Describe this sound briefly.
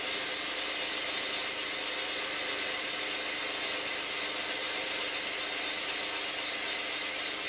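Myford ML7R lathe turning the rough outer edge of a soft gunmetal flywheel, the tool cutting steadily through the rough surface.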